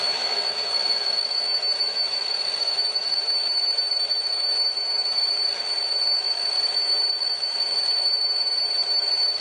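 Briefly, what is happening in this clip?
CNC lathe taking a turning cut: a 55-degree turning tool with a broad-radius steel-grade insert cuts the spinning bar, giving one steady high-pitched squeal over the spindle and cutting noise.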